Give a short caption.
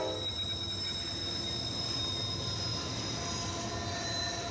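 Norfolk Southern freight locomotive's Nathan K5LA five-chime air horn blowing for a grade crossing.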